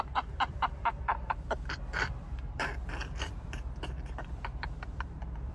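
A woman laughing behind her hand in quick, breathy bursts, about four or five a second, strong at first and fading away over the last few seconds. Under it runs a steady low rumble of wind in the open-top car.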